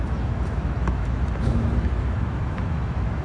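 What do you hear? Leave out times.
Steady low outdoor rumble, like distant traffic.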